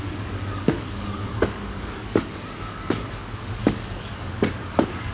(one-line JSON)
{"title": "velbert, langenberg, donnerstrasse, gang durch altstadt", "description": "gang durch die altstadt von langenberg, mittags, kofsteinpflaster, enge gassen\nstarker an- und abstieg\nsoundmap nrw: social ambiences/ listen to the people - in & outdoor nearfield recordings", "latitude": "51.35", "longitude": "7.12", "altitude": "118", "timezone": "GMT+1"}